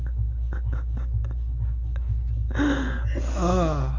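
A pen scratching and tapping on a spiral-notebook page in small scattered ticks. Near the end a woman gives a sharp breath and a short vocal laugh that falls in pitch.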